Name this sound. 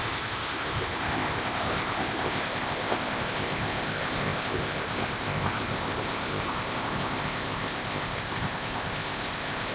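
stream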